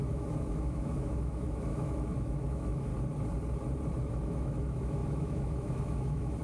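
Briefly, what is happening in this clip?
BMW motorcycle engine running at a steady cruising speed, its note holding even pitch throughout, heard from a camera mounted on the bike while riding.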